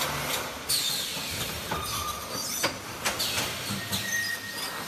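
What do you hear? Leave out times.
Vertical EPS 3D panel wire mesh welding machine running through its cycle. Its pneumatic welding heads and clamps work in a steady rhythm.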